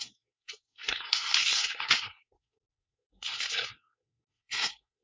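Thin Bible pages being turned: papery rustles in about five separate bursts, the longest lasting over a second.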